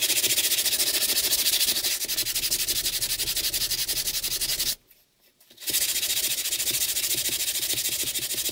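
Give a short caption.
Hand sanding of a thin wooden razor-scale blank with a sanding block.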